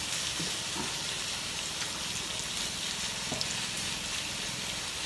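Mala skewers sizzling steadily on a tabletop grill pan.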